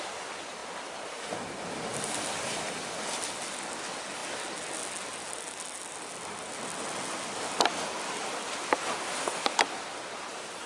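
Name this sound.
waves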